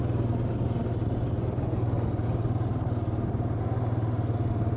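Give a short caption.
ATV engines running at a steady cruise.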